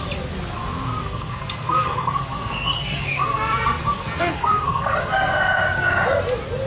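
Zebra doves cooing in repeated short, wavering phrases. A rooster crows about four and a half seconds in, and there are a few brief high chirps from small birds.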